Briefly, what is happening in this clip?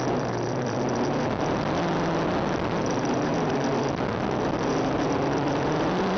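Small FPV quadcopter's motors in flight, heard as a drone whose pitch rises and falls with throttle, buried in loud hiss from the analog video link.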